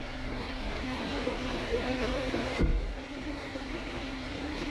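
Maruti Suzuki Ertiga's roof-mounted rear AC blower running steadily with a loud rush of air. Its newly fitted blower motor runs without the vibration and noise that its broken blade used to cause. A single thump comes a little under three seconds in.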